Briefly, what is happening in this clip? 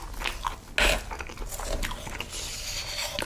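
A person eating close to the microphone.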